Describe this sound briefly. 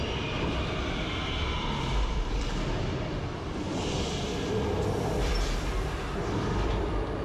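Multi-car tour tram rolling along, a steady rumble and rattle of the tram cars heard from on board.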